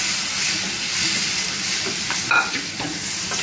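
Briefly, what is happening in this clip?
Cooked toor dal being poured into a hot pan of spiced vegetables and stirred in with a wooden spatula: a steady sizzle that dies down as the liquid cools the pan.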